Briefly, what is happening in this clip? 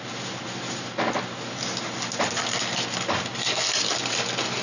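Paper sandwich wrapper crinkling and rustling as a sub is unwrapped and handled in a foam clamshell box, with a few sharp clicks.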